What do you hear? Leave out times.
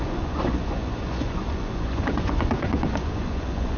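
Dogs at play, a Doberman and a German shepherd puppy.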